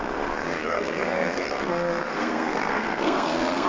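Motocross bike engine revving on track, its pitch rising and falling as the throttle opens and closes.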